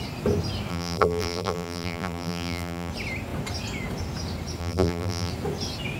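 Small birds chirping in a quick repeating series, some calls sweeping downward. A few light metallic clinks and knocks sound over them, the loudest about half a second in with a short ring.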